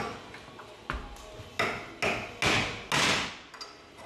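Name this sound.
knocks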